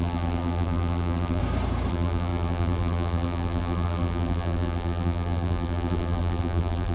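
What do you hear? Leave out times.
Sonalika Sikandar DI 47 RX tractor's diesel engine running steadily while it pulls a rotavator through wet paddy mud.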